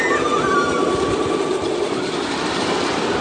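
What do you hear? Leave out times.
Rocky Mountain Construction single-rail roller coaster train running along its steel track.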